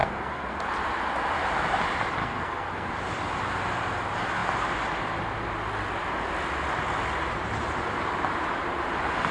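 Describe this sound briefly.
Diesel locomotive hauling a freight train of tank wagons, running steadily with a continuous rumble.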